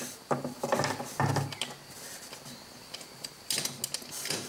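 Scattered light clicks and scrapes of a power plug and cord being handled and pushed into a wall socket, with a louder rustling burst near the end.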